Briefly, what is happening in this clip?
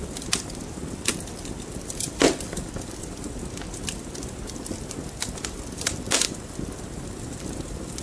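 Campfire crackling: irregular sharp pops and snaps over a soft steady hiss, a few snaps much louder than the rest.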